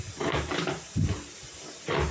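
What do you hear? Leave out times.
Small hand-operated food chopper being loaded with tomato pieces and closed, giving scattered knocks and clicks.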